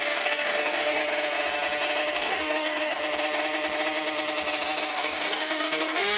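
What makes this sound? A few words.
motorcycle engine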